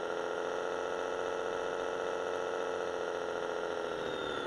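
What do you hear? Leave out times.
Radio-controlled model truck's sound module playing a truck engine.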